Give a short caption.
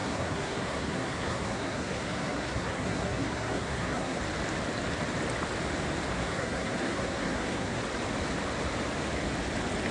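Shallow rocky stream running over and between stones, a steady rush and babble of water.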